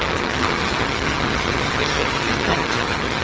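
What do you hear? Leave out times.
Heavy rain falling steadily with a dense, even hiss.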